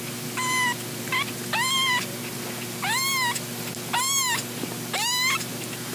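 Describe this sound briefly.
Three-week-old domestic kittens mewing.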